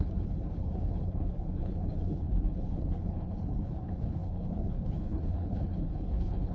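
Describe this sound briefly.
Cabin sound of a KiHa 54 diesel railcar pulling into a station: a steady low rumble of the diesel engine and running gear, with a couple of faint low bumps.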